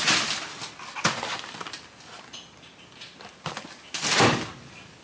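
Groceries being handled and put away: packaging rustling with a few knocks, the loudest rustle just past three and a half seconds in.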